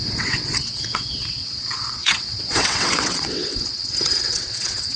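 Insects droning steadily at a high pitch, with faint rustling footsteps on dry leaf litter and one sharp click about two seconds in.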